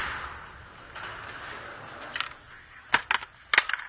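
Skateboard scraping, fading over about two seconds, then several sharp clacks near the end as the board slaps the concrete and the skater falls.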